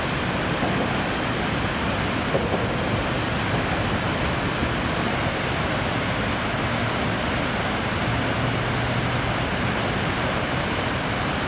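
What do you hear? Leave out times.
Turbulent, foaming river water rushing and churning in whitewater: a loud, steady rush of water.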